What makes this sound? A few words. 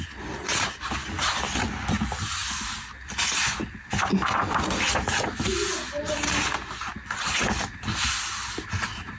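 paper pages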